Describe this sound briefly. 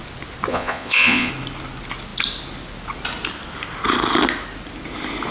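A person sipping coffee from a glass cup.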